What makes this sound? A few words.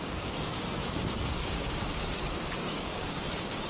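rain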